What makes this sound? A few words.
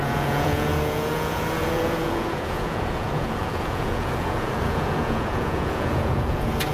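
car engine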